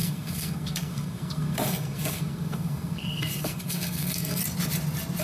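Basting brush tapping and scraping against a metal air-fryer basket while oil is brushed on: scattered light ticks, one sharper tap about one and a half seconds in, over a steady low hum.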